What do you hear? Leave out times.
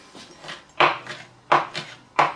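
Chef's knife chopping fresh herbs on a plastic cutting board.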